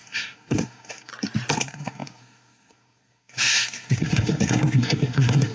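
Typing on a computer keyboard: a run of separate keystrokes, a pause of about a second, then a faster, denser run of keystrokes.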